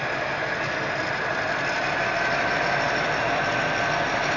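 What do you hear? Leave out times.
Diesel locomotive hauling a passenger train slowly toward the listener: a steady engine drone with a high whine over it, growing a little louder as it approaches.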